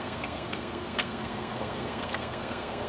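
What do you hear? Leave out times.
A 26-inch bicycle tyre's bead being pushed back over the rim by gloved hands: scattered light clicks and rubbing of rubber on the rim, with a couple of sharper snaps, over a steady background hum.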